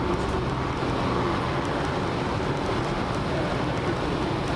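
A B-25 Mitchell's two Wright R-2600 14-cylinder radial engines running in a steady drone, mixed with rushing wind, as the bomber comes in to land.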